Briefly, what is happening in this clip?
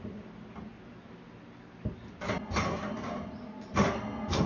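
Chrome wire shelf rattling and clinking against its metal posts as it is handled and pressed into place during assembly: a few light clicks.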